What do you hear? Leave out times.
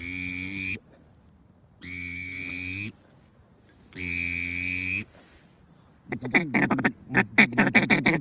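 Duck call blown by a hunter.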